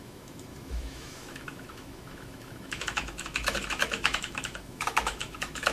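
Typing on a computer keyboard: rapid key clicks in two runs, one starting about two and a half seconds in and lasting nearly two seconds, the other following a moment later near the end.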